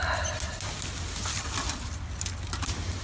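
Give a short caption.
Small twigs snapping as they are broken by hand and laid on a freshly lit grass-and-twig tinder fire, with dry grass crinkling under them. Irregular sharp snaps.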